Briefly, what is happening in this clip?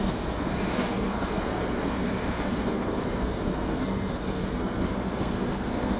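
A steady low rumble and hiss of background noise with a constant low hum. Nothing stands out from it and there are no separate knocks or calls.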